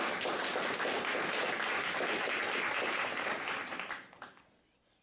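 Audience applauding: a dense round of hand-clapping that dies away a little over three and a half seconds in.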